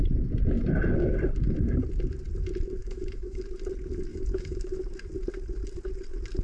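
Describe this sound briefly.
Underwater ambience: a steady muffled hum with constant small clicks and crackles.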